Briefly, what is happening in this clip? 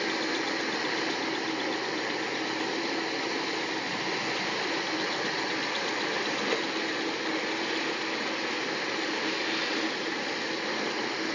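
Komatsu PC78US mini excavator's diesel engine running steadily while the machine digs and moves soil.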